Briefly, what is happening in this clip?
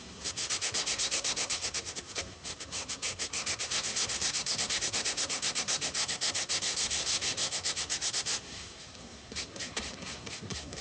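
Charcoal scraping across sketchbook paper in quick, faint back-and-forth shading strokes, coming in spells with short pauses between them.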